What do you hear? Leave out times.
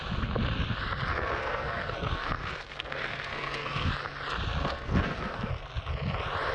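Wind buffeting the microphone and tyre rumble from a Onewheel Pint electric board ridden over a dirt trail, with a rushing hiss that sweeps up and down in pitch.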